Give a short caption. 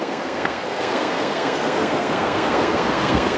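Rushing river water in a stretch of rapids, a steady wash with small splashes, with wind buffeting the microphone.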